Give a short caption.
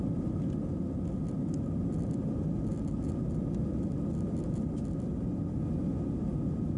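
Airbus A319's jet engines spooling up to take-off thrust, heard inside the cabin over the wing.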